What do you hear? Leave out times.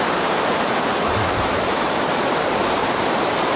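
The bise, a cold north wind, blowing hard: a steady, even rushing noise with no pauses.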